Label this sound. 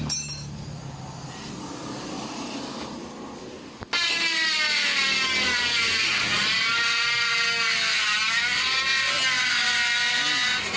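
rotary tool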